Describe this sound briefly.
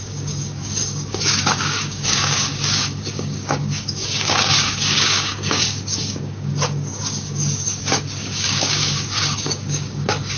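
Blocks of dried baking soda crushed and crumbled between the fingers and pressed into loose baking soda powder: soft crunchy crackles in irregular bursts with sharp little snaps, over a low steady hum.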